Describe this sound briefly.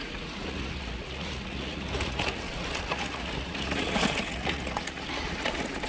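Wind buffeting a GoPro's microphone while a mountain bike rolls over bumpy grass double track, a steady rumble and hiss with scattered rattles and knocks from the bike.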